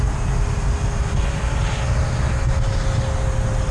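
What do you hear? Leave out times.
Electric RC P-51D model's motor and propeller whining in flight on a 3-cell LiPo pack, the pitch slowly rising and falling as the plane circles the field.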